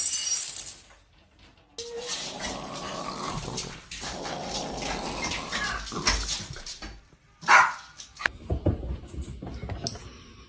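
A small dog growling and barking for several seconds. At the start there is a brief clatter of objects falling onto a floor.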